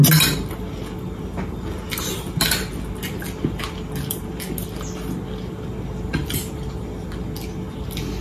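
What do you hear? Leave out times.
Forks and spoons clicking lightly against plates and bowls during a meal, with scattered short clinks and eating noises.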